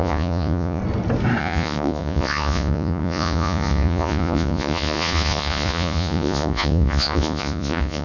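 Sounds on the deck of a fishing boat at sea: water sloshing, with many short knocks and clatters over a steady low drone.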